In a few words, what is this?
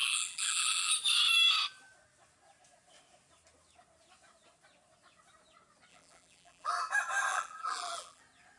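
rooster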